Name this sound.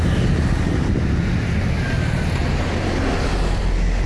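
engine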